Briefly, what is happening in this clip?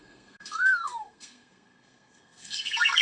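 A cockatoo calling.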